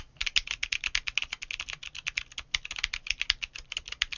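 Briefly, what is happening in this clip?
Continuous fast typing on a GMMK Pro mechanical keyboard with the FlexKit mod, Glorious Raptor switches and Glorious Polychroma polycarbonate keycaps: a dense, unbroken stream of key clacks.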